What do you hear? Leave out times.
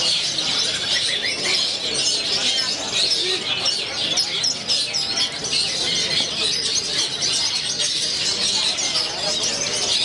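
Many caged long-tailed shrikes (cendet) singing at once in a dense, unbroken chorus of chirps and trills.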